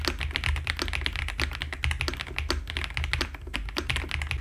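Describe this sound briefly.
Continuous fast typing on a mechanical keyboard fitted with Avocado switches on a polycarbonate (PC) plate: a dense, steady stream of key clacks and bottom-outs.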